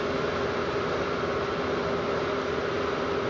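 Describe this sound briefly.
Steady in-cabin noise of a Suzuki Baleno cruising at about 95 km/h: engine hum and road noise at an even, unchanging pitch.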